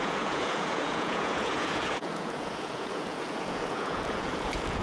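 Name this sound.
river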